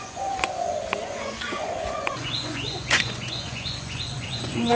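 A bird calling a quick series of short, falling notes, about three a second, starting a little after two seconds in. Before that comes a rough, drawn-out sound lower in pitch, with scattered light clicks throughout.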